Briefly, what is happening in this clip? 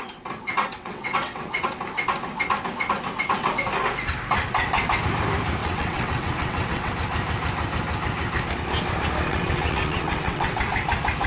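Small diesel engine on a homemade farm vehicle, hand-cranked into life.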